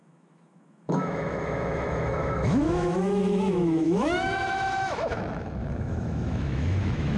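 Six-inch FPV quadcopter's brushless motors (T-Motor F80s) and propellers spinning up suddenly about a second in, then whining up and down in pitch with the throttle as the quad takes off and climbs. Heard from the GoPro carried on the frame, so the motors sit close to the microphone.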